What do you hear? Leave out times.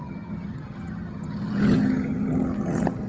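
Motor vehicle engine running.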